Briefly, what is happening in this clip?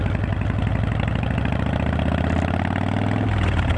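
Harley-Davidson V-twin motorcycle engine running under way.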